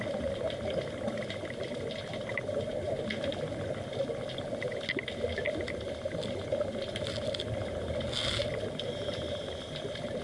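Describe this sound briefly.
Underwater.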